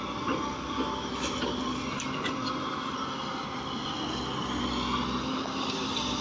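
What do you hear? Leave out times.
Komatsu PC130 hydraulic excavator's diesel engine running steadily under load as it digs sand and swings to dump it into a truck.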